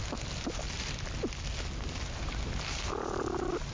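Platypuses in their nesting burrow, picked up by a microphone inside the chamber: three or four short rising squeaks in the first second and a half, then a brief rasping grunt about three seconds in, over a steady low rumble.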